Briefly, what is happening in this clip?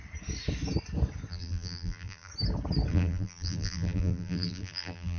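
Wind buffeting the microphone of a camera moving along an open road, a gusty low rumble that swells and drops irregularly. Faint, short, high chirps are dotted through it.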